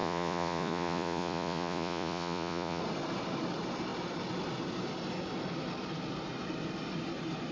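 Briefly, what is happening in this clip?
Jet noise from a departing Tigerair Taiwan Airbus A320-family airliner, loud and slowly fading as it climbs away.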